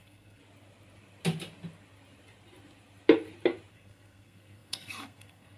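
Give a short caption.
A metal spatula clanking and scraping against an aluminium wok as fish pieces are put into boiling soup: about seven sharp knocks at uneven intervals.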